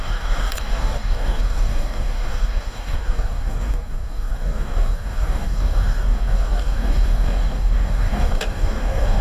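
Wind buffeting the microphone on an open railway platform, a steady low rumble with hiss, broken by three sharp clicks: one about half a second in and two near the end.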